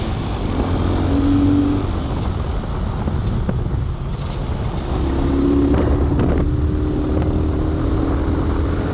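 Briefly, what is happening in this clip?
A vehicle's engine running with a steady low rumble, revving up in several stretches, with occasional knocks as it drives a rough dirt track.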